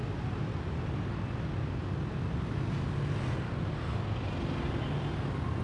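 City street traffic: a city bus drives past close by among many motorbikes, a steady low engine rumble over road noise. Near the end a steady pitched tone joins in.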